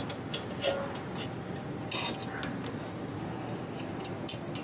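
Steel exhaust pipes and clamp clinking and scraping as a joint pipe is pushed onto the header of a VW Beetle engine: a few light metal clicks, the sharpest near the end.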